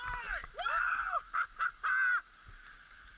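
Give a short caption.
Kayakers whooping and yelling in long, high-pitched cheers over the rush of whitewater.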